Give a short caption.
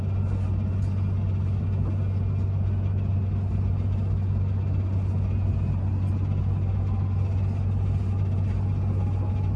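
Passenger train running at speed, heard from inside the carriage.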